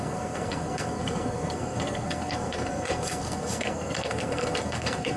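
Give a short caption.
Irregular clicks and taps of a small screwdriver working a wing-retaining screw into a foam RC jet's wing mount.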